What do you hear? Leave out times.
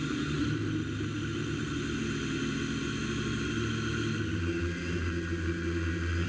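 MJX X101 quadcopter's motors and propellers whirring continuously, heard close up from the camera mounted on the craft. The pitch rises and falls a little throughout.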